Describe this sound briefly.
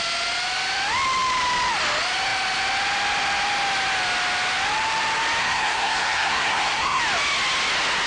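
FPV quadcopter's brushless motors and propellers whining in flight, heard from the onboard camera. The pitch rises and falls with the throttle.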